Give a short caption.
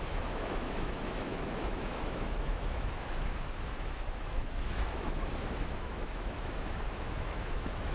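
Ocean surf breaking and washing through the shallows, with wind buffeting the microphone.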